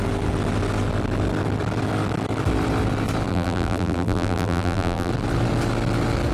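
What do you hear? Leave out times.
Small single-cylinder four-stroke engine of a Chinese-made Honda Monkey replica motorcycle, running steadily while being ridden. Its pitch drifts slowly up and down as the speed changes.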